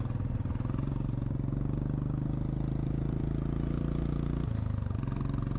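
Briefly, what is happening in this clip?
A vehicle engine running steadily.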